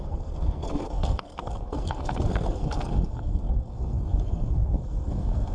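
Mountain bike riding down a rough dirt trail: wind rumble on the microphone and tyre noise, with clattering knocks from the bike as it rattles over roots and bumps, busiest in the first half.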